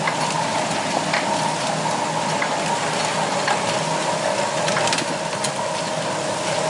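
Circular sock-knitting machine running as it knits a sock: a steady hiss with a couple of faint steady tones and scattered light clicks.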